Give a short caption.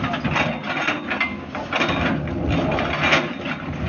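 Komatsu PC300 excavator's diesel engine running steadily under load while its steel bucket scrapes and digs through broken rock and gravel, with frequent cracks and clatter of stones.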